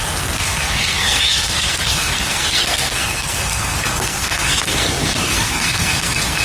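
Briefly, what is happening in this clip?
Rain falling steadily with birds chirping.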